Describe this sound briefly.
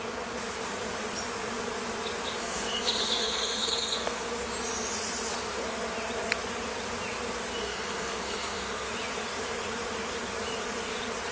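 A swarm of honeybees humming steadily, a dense drone from a newly arrived swarm settling on and moving into a baited swarm-trap box.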